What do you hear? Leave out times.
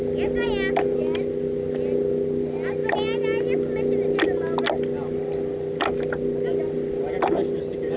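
Water knocking and slapping against the hull of a racing kayak under way.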